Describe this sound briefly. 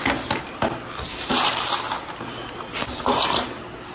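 Burger King takeout packaging being handled: scattered light rustles, taps and clicks of paper wrapper and containers.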